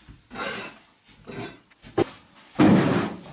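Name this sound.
raking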